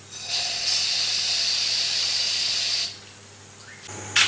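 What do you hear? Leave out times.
Compressed air hissing through an Eastwood DIY powder coating gun as it sprays powder, in three long bursts, the last one louder, with a couple of light clicks between the first two.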